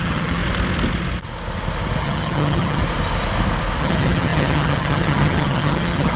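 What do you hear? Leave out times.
Vintage crawler tractor's engine running steadily under load as it pulls an implement across a field.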